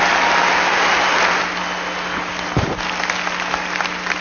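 Audience applause dying away in the first second and a half, leaving a few scattered claps and a couple of dull thumps.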